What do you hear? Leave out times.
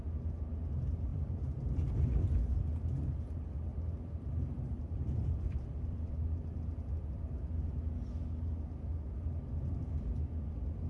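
Scania K360 coach under way, heard from inside the driver's cab: a steady low rumble from its 13-litre DC13 inline-six turbo-diesel mixed with road noise.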